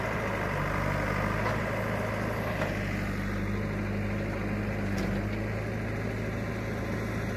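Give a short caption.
Diesel engine of a backhoe loader running steadily, with a few short knocks and clatters from the demolition work.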